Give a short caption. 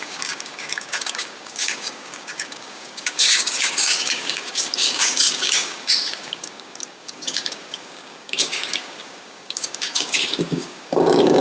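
Tissue-foil origami paper rustling and crinkling in uneven bursts as it is folded and creased by hand.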